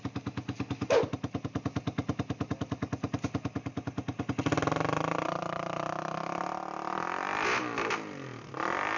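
Suzuki Raider 150's single-cylinder four-stroke engine, exhaling through a Charama V9 open pipe with its silencer insert fitted: idling with distinct, even exhaust pulses, a short sharp click about a second in, then revved from about four and a half seconds in, the pitch rising and falling.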